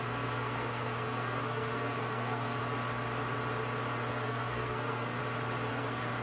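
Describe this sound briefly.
Metal lathe running steadily with a hum and overtones while it turns a plastic slide wheel.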